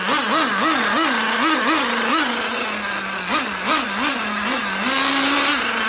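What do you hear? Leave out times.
Small nitro glow engine of a 1/10 on-road Kyosho RC car idling steadily, blipped with many short throttle bursts in quick runs of three to eight.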